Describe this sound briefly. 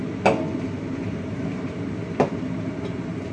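Metal-on-metal clinks and knocks of a spatula against a wok and pans, scattered through.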